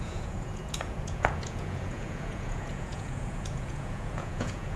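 Metal spoons and forks clicking and scraping against plastic ice cream tubs: a few faint, scattered clicks, with one sharper click about a second in.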